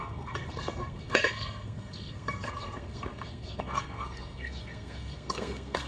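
Metal spoon clinking and scraping in a stainless steel bowl as small octopus are tipped in and stirred into a thick chili sauce, with one louder clink just under one and a half seconds in.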